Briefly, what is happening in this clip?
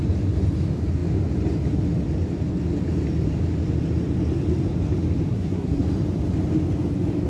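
Long freight train passing, a steady low rumble.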